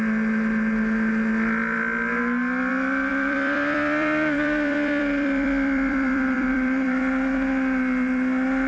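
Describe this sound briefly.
A Honda sportbike's engine running hard at high revs, heard from the rider's seat with wind rush. Its pitch sags and climbs gently with the throttle through the corners.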